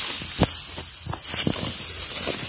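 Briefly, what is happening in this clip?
Dry, ripe wheat stalks crackling and rustling as they are cut by hand during harvest: a dense, hissing crackle full of small snaps.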